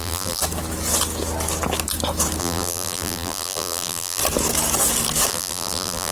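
A person chewing a bite of a sandwich on a crusty bread roll with the mouth closed: faint, scattered small crunches and mouth clicks, the sharpest about two-thirds of half a second in.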